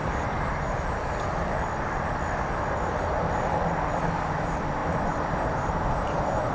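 Crickets chirping in an even, repeating rhythm of short high-pitched chirps, over a steady rushing background noise.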